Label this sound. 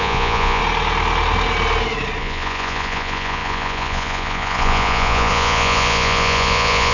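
tractor engine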